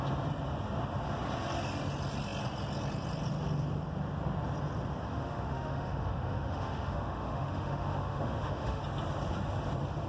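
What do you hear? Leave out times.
Steady engine drone and road noise heard from inside the cab of a large vehicle cruising along a highway.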